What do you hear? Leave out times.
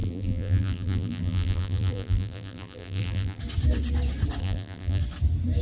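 Carrots being grated on a flat hand grater: a steady run of quick, repeated rasping strokes.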